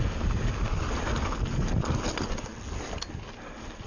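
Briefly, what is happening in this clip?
Wind rushing over the microphone of a camera on a mountain bike's handlebar, with the bike rattling over a rough, wet trail at speed.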